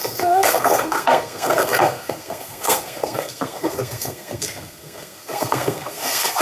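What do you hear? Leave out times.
Hands rummaging inside a cardboard shipping box, with items and packaging rustling and knocking in scattered short clatters.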